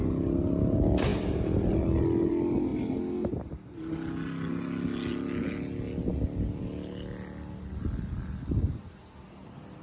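An engine running, its pitch rising slightly over the first few seconds and holding steady after, fading near the end. A single sharp knock about a second in.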